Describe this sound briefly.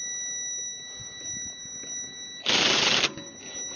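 Honda GX engine spun over by a cordless power tool on its flywheel nut during a spark check: a motor whine.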